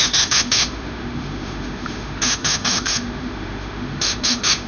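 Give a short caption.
Aerosol cooking spray squirted onto a bread pan to grease its sides, in three runs of short hissing bursts.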